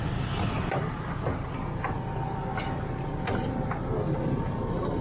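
A rope is hauled in hand over hand over the bow of an aluminium boat, with scattered sharp knocks and ticks against the hull and gear. A steady low rumble runs underneath, and a faint steady tone comes in through the middle.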